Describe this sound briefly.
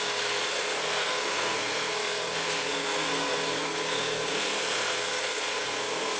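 Milling machine cutting a solid 6061 aluminum billet with an end mill.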